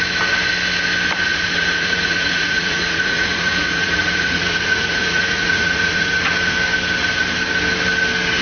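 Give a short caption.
Sawmill vertical band saw running with a steady whine while it cuts a large log.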